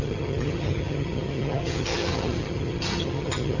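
A fork clinking and scraping on a plate a few times, over the steady low hum of a dining room.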